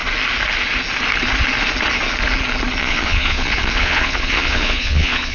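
A Scott mountain bike riding over a gravel forest trail: steady tyre crunch and rattle, with a deep wind rumble on the handlebar-mounted action camera's microphone. Two heavier thumps from bumps come near the end.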